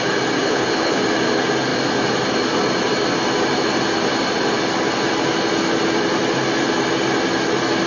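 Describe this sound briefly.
Countertop blender motor running steadily at high speed, blending a thick mix of fresh roots, citrus and sea moss with water.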